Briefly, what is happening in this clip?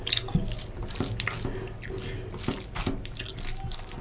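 A bare hand mixing rice with curry gravy on a plate: wet sounds of fingers working through the rice, with many small clicks.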